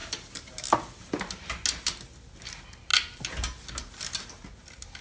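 Hand socket ratchet clicking in short strokes, with scattered metal tool clinks, as valve cover bolts are snugged down evenly one after another.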